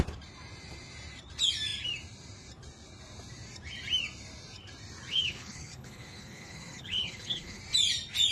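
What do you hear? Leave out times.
Cockatiels chirping over and over in short calls.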